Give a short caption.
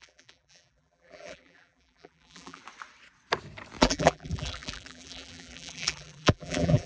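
Hurried footsteps and scuffing over broken rubble and debris.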